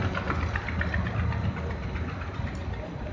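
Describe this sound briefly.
Snack food production line machinery running: a steady low motor hum.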